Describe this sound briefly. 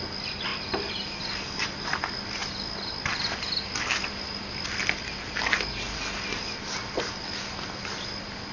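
Insects trill steadily on one high tone. Scattered footsteps and small knocks cut through it.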